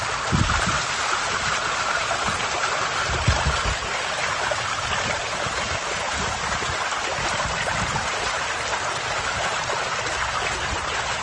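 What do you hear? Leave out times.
Steady wash of moving swimming-pool water.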